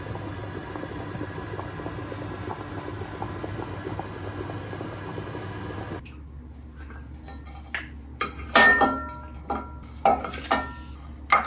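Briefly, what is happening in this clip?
Cooking sounds at a stove: scattered clinks and knocks of a metal pot and utensils.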